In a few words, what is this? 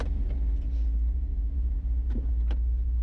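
truck engine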